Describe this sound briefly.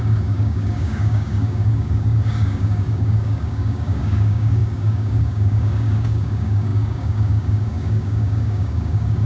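Steady low machine hum.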